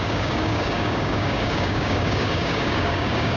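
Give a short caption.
Boeing 787 airliner's Rolls-Royce Trent 1000 turbofans spooling up to takeoff power.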